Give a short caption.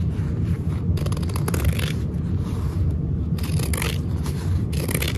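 Fabric shears trimming excess fusible interfacing from the edge of a fused fabric piece.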